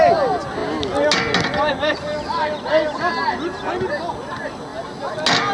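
Several voices overlapping in short calls and shouts across a soccer field, with two sharp knocks, one about a second in and one near the end.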